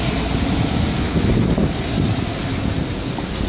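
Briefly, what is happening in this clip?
City street ambience: a steady low rumble of wind buffeting the microphone mixed with road traffic, rising and falling without any single distinct event.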